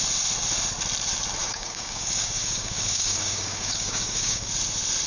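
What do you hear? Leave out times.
Rustling and crackling of a nylon hay net dragged over the dry straw of a round hay bale, in repeated bursts as it is tugged into place, with a few sharp clicks and a low steady hum underneath.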